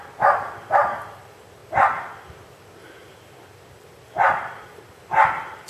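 A puppy barking: six short, sharp barks in uneven succession, three close together at the start, one a second later, then two more after a pause.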